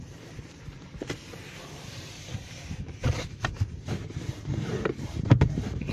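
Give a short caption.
Tissue paper being rubbed across the inside of a car windscreen: an uneven rubbing and scraping on the glass, broken by several knocks of the hand against the glass and dashboard, the loudest one late on.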